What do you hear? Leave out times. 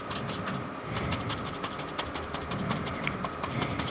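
Paintbrush bristles tapping and scratching acrylic paint onto sketchbook paper in quick, faint, repeated dabs.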